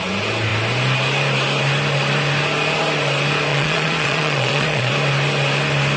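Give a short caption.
Diesel car engine heard at the tailpipe.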